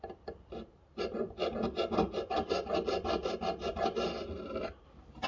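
A few light taps, then a scriber scratching quickly back and forth along a line on metal bar stock, about five strokes a second for a few seconds while marking out.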